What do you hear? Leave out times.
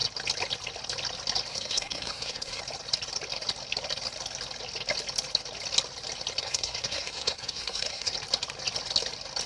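Thin streams of water pouring steadily onto a still water surface: an even splashing and trickling, with many small sharp splash ticks.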